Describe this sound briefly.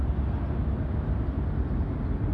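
Freight train of autorack cars rolling past in the distance: a steady, unbroken rumble.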